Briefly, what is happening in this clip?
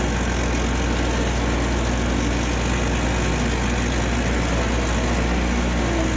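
A small engine running steadily close by.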